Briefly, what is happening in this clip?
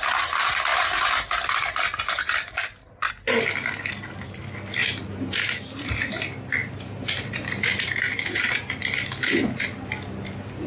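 Many marbles rolling and clattering down a wooden slope with popsicle-stick deflectors.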